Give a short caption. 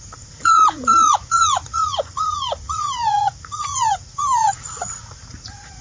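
Young puppies whining.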